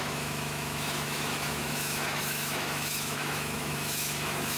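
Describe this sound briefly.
A pressure washer running: its motor and pump hum steadily while the spray wand jets water onto a car, with the water hissing and spattering louder in stretches.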